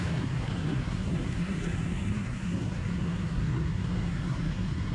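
Motorcycle engines idling and running at low revs, a steady engine sound with no changes in pitch.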